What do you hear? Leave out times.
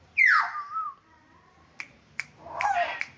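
Female Asian koel calling: short sharp notes.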